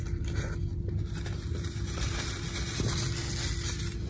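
Soft eating sounds: a burger's paper wrapper rustling and crinkling as the burger is bitten into and chewed, over a faint steady hum.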